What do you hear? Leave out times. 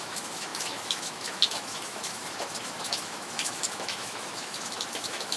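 Steady rain, with many separate drops striking sharply close by.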